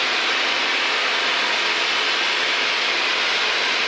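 Piper Tomahawk's four-cylinder Lycoming engine at full power on the takeoff roll, heard through the aircraft intercom as a steady hiss with faint engine tones beneath.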